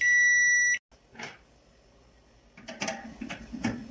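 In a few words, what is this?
microwave oven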